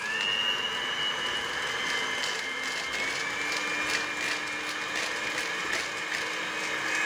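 Midea electric hand mixer spinning up and then running at a steady speed with a high whine, its beaters creaming softened butter and sugar in a plastic bowl, with a few light clicks of the beaters against the bowl.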